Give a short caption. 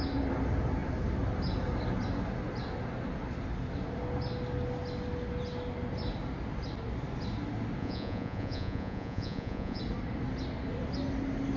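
Waterfront city ambience, a steady hum of distant traffic and harbour.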